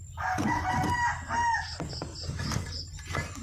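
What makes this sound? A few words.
rooster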